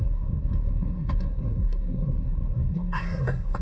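Ford Mustang driving along, heard from inside the cabin: a steady low rumble of engine and road noise.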